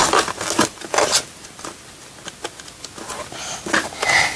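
Hands handling toys and crinkly plastic: irregular rustles and light clicks, with one sharp click about four seconds in.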